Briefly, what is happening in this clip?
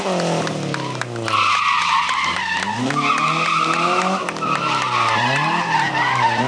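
Opel Manta's engine revving, its pitch climbing and dropping again and again.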